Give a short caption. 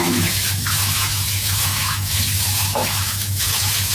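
Plastic-gloved hands mixing and massaging raw chicken pieces in a spicy vinegar marinade in a frying pan: continuous uneven rustling and squishing, with a steady low hum underneath.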